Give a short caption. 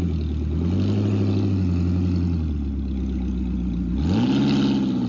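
Koenigsegg Gemera's V8 engine idling steadily.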